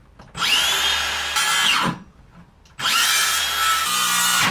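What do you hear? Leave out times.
Circular saw with its blade set shallow cutting a curve in marine-grade plywood in short runs.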